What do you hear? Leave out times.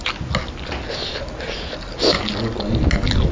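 A person chewing and biting a mouthful of instant noodles close to the microphone, with many small sharp mouth clicks.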